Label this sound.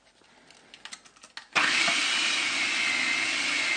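food processor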